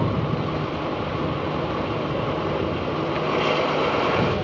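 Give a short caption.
Rail train carrying the Soyuz-FG rocket on its transporter car rolling slowly, a steady low rumble with rail noise.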